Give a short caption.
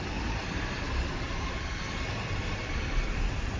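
City street traffic on wet pavement: vehicles passing with a steady tyre hiss and engine rumble.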